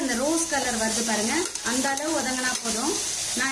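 Chopped onions sizzling in hot oil in a pressure cooker as a spoon stirs them. A pitched tune rising and falling in short phrases plays over the sizzle and is the loudest sound.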